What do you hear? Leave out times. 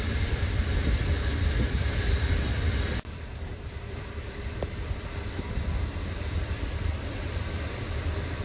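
Steady low rumble of a passenger ferry underway.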